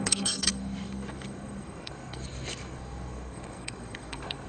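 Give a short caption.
Metal hand tools and a brake hose's metal end fittings clicking and clinking on a workbench as they are picked up and handled.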